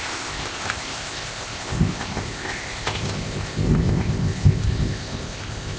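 Steady rain falling in a thunderstorm, with scattered drop ticks. A low rumble of thunder builds about two seconds in and is strongest around four seconds.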